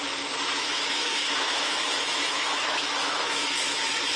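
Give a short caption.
A vacuum crevice nozzle running steadily along a car's door sill and seat rail.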